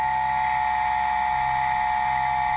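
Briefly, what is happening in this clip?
Motors and propellers of a camera-carrying RC aircraft, whining steadily in flight.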